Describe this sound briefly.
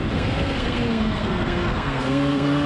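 KZ2 shifter kart's 125cc two-stroke engine at racing speed, its revs repeatedly climbing and dropping back with the gear changes.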